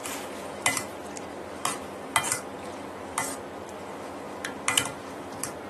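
Wire-mesh strainer clinking against a metal pot while stirring and lifting blanched rice noodles in water: about nine light, separate taps scattered over a near-silent background.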